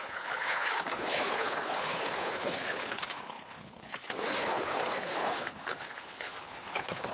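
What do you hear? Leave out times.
Skateboard wheels rolling on a concrete bowl. A steady rolling noise swells and fades as the riders carve, broken several times by sharp clacks of the board and trucks hitting.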